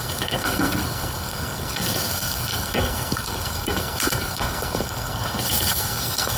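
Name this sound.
grill tongs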